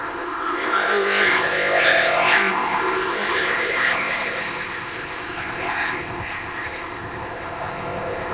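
Racing motorcycle engines at high revs heard across the circuit, their pitch sliding up and then down, loudest about one and a half seconds in.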